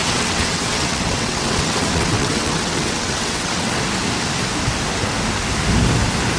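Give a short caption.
Strong wind and ocean waves on a tropical beach: a steady rushing noise of surf and wind through palm trees, with gusts swelling briefly now and then.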